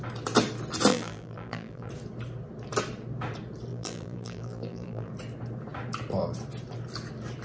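People quietly chewing mouthfuls of spaghetti, with a few short clicks and mouth noises over a steady low hum, and a brief murmur about five and a half seconds in.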